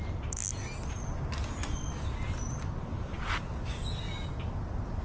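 Small birds chirping now and then over a steady low rumble, with a short sharp rasp of a plastic zip tie being worked about half a second in.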